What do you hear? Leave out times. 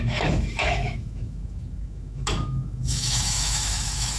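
Metal wok and pot clanking a few times.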